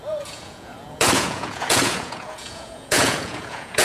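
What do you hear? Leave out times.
12-gauge shotgun shots at skeet doubles.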